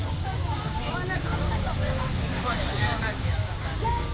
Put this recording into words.
Walking in the traditional market, Indoor and outdoor markets